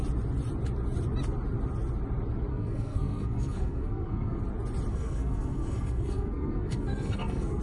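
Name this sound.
car interior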